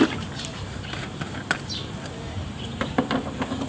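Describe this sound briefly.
Plastic bottle of engine oil being shaken by hand to mix in a metal-treatment additive.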